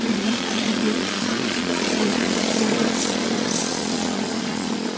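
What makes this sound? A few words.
engine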